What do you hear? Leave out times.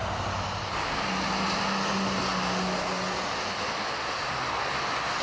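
Cars and trucks driving through deep standing water on a flooded road, tyres splashing and throwing up spray in a continuous rush, with engines running as they pass.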